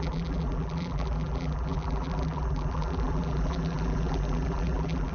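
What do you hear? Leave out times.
Tesla Model S Plaid at track speed heard from inside the cabin: a steady rush of road, tyre and wind noise with a faint steady whine.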